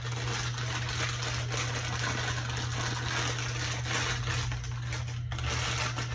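Crinkling plastic wrapping as it is handled and pulled off a new camera tripod: a steady run of small crackles and rustles over a constant low hum.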